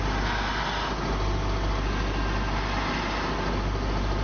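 CNC brake-lining drilling machine running, a loud steady mechanical noise over a constant low hum.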